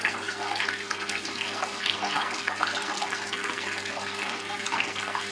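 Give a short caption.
Homemade tabletop waterfall fountain running: thin streams of water fall from a tube into the basin below in a steady splashing trickle, with a steady low hum underneath.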